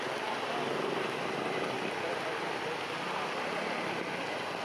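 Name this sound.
rain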